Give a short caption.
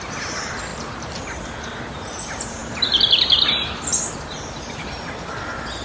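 Dawn chorus of several songbirds singing faintly, with short high phrases overlapping in clusters and quieter gaps between them.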